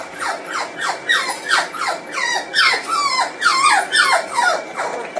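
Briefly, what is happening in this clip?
Shiba inu puppy whining.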